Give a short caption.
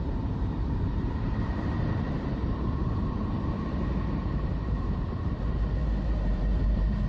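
Neptune's radio emissions converted into sound: a steady, deep rumbling hiss with a thin high tone held above it.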